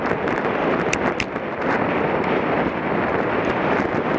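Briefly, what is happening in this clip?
Wind rushing over the microphone of a camera on a racing bicycle at speed, easing briefly a few times. Scattered sharp clicks and knocks run through it, typical of the camera mount jolting over the road surface.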